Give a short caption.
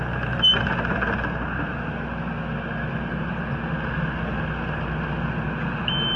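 Kubota SVL90-2 compact track loader's diesel engine running steadily as the machine drives and turns.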